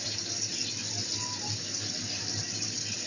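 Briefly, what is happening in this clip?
Kitchen faucet running steadily into a stainless steel sink while a plastic part is rinsed under the stream.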